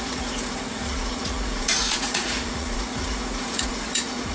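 Metal tongs clinking against a stainless steel saucepan while fresh pasta is stirred in boiling water. There is a quick cluster of sharp clinks about two seconds in and two more near the end, over a steady hum.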